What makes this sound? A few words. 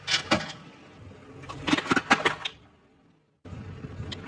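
crushed plastic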